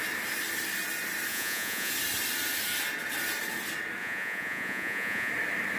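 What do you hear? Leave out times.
Large water-cooled circular stone-cutting saw running with a steady high whine.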